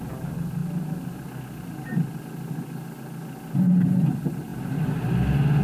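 Car rolling slowly along a dirt road, heard from inside: a quiet, low engine and tyre rumble that swells briefly about four seconds in and again near the end.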